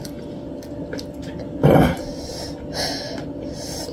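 People breathing hard through the mouth against the burn of extremely hot peanuts. There is one short, loud vocal burst about two seconds in, then two hissing breaths about a second apart.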